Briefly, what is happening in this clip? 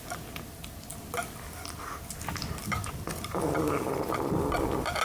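Red tabby kitten eating wet food from a ceramic dish: quick wet licking and chewing clicks, with small knocks of tongue and food against the dish.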